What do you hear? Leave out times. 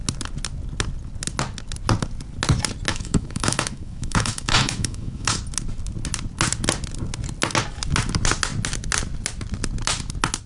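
Wood fire crackling in a fireplace: a dense, irregular run of sharp pops and snaps, some much louder than others.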